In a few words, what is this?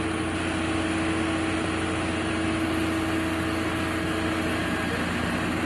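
garbage truck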